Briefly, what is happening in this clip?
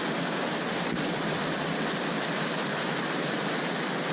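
River whitewater rushing steadily as a kayak runs a rapid.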